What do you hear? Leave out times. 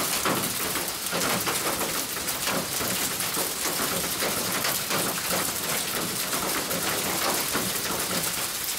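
Steady heavy rain on a corrugated tin roof, with irregular sharp drops and drips ticking through it, and a bird calling faintly in the background.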